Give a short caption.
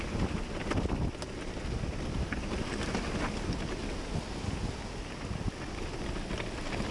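Heavy wind buffeting on the action-camera microphone as a 29er mountain bike rolls fast down a rocky dirt trail, with constant tyre rumble and frequent knocks and rattles of the bike over stones and roots.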